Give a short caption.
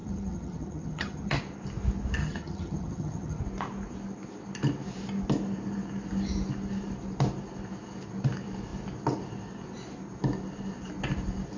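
Wooden rolling pin rolling out dough on a granite countertop: irregular light clicks and knocks as the pin and hands work the dough, over a steady low hum.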